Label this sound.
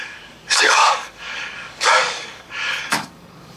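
breathing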